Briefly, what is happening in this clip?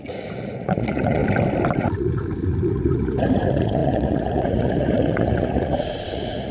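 Underwater rushing and gurgling of scuba bubbles, heard through a camera's waterproof housing, with a few sharp clicks.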